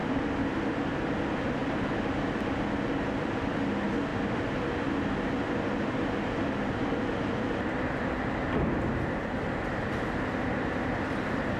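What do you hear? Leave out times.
Steady car-factory machinery noise: a dense, continuous rumble and hiss with faint steady hum tones.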